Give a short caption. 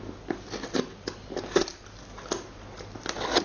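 Fingernails picking at and peeling a sticker seal off a cardboard Sony camera box, heard as a string of short, irregular scratching clicks.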